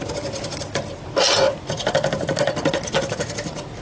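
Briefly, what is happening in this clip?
Brush bristles scrubbing a dirty amplifier circuit board, a steady run of quick scratchy strokes over the board and its components.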